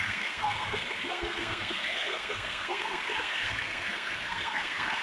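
A small shallow stream running over stones, a steady splashing rush of water.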